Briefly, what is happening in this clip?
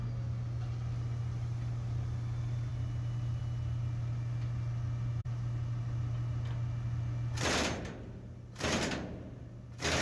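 Steady low drone of heavy machinery.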